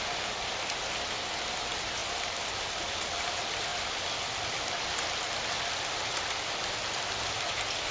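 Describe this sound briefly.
Steady rain falling: an even hiss with fine scattered drop ticks, holding level throughout.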